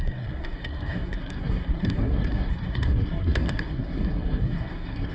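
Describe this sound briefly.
Bicycle riding over a bumpy grass track: steady wind and tyre rumble on the camera's microphone, with scattered sharp clicks and rattles from the bike jolting over the ground.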